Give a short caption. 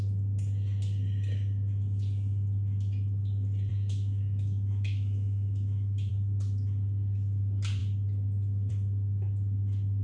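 A steady low hum throughout, with faint, scattered taps and scrapes of a spoon against a saucepan and a glass baking dish as cooked mince is spooned out.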